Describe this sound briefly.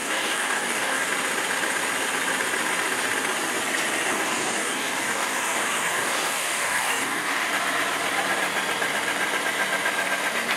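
Ecovacs Deebot Ozmo T8 AIVI robot vacuum running on a hard floor with its oscillating mop attachment scrubbing: a steady mechanical whir with a fast, fine vibrating buzz.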